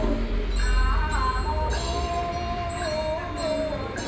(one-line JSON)
{"title": "北投區桃源里, Taipei City - Temple festivals", "date": "2014-02-21 20:50:00", "description": "Temple festivals, Beside the road, Traffic Sound, Fireworks and firecrackers, Chanting, Across the road there is Taiwan Traditional opera\nPlease turn up the volume\nBinaural recordings, Zoom H4n+ Soundman OKM II", "latitude": "25.14", "longitude": "121.49", "timezone": "Asia/Taipei"}